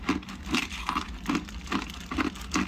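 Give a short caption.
Close-miked crunching of hard, clear ice being bitten and chewed, rapid crunches in quick succession over a low steady hum.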